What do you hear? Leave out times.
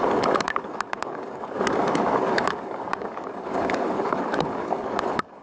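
Heavy rain falling, a steady hiss that swells and eases, with many irregular sharp ticks and knocks close by.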